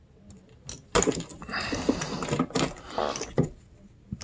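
Light clicking and rattling of choke cables and their small brass fittings being handled, starting about a second in and stopping shortly before the end.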